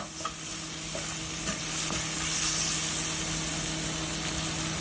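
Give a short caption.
Onion, garlic and green chillies frying in oil in a pan, sizzling steadily, with a spatula scraping and clicking against the pan now and then.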